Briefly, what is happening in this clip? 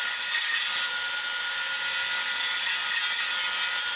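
A wood lathe runs with a steady whine while a turning tool cuts the spinning cherry-wood blank.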